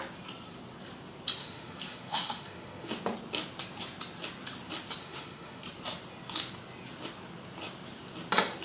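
Close-miked eating sounds of rice and fish curry eaten by hand: irregular soft mouth clicks, smacks and chewing, with fingers mixing rice on the plate. One sharper smack stands out near the end.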